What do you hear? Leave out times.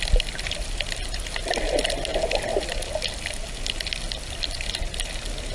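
Underwater ambience recorded by a submerged camera.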